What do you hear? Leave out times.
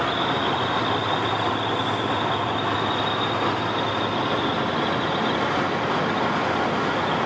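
Engine and road noise inside a vehicle's cabin as it accelerates onto a highway.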